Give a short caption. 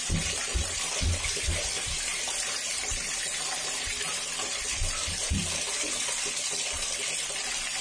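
Water running hard from a tap in a steady rush.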